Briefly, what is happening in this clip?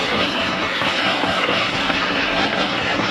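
Freight train wagons rolling slowly past at close range, wheels rumbling and clattering over the rails.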